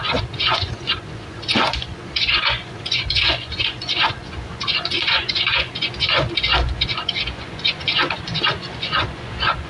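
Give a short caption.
Pet hedgehog moving about on newspaper.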